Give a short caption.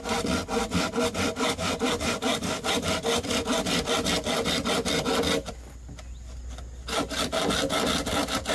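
A handsaw cutting through bamboo with quick back-and-forth strokes, in several runs separated by short pauses.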